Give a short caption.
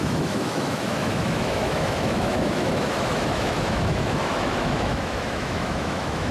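Scania truck on the move.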